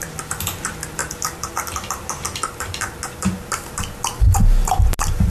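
Scattered light clicks and taps, with a few louder low thuds about a second before the end.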